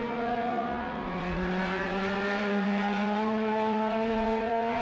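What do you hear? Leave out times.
Toyota Celica RA40 rally car's 18R-series engine running hard under load.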